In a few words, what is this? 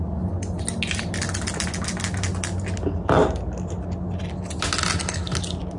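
plastic bag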